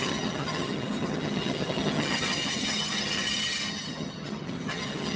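Diesel-hauled passenger train passing close by, led by F-unit locomotives: a steady rumble of engine and wheels on the rails, with high steady tones that drop out briefly about one and a half seconds in and fade about three and a half seconds in.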